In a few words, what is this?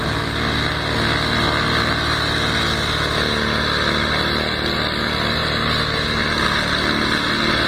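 paramotor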